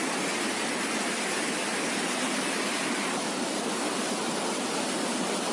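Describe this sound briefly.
Mountain river rapids.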